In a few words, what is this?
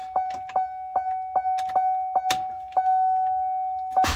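car engine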